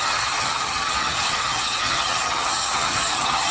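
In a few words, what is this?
heat gun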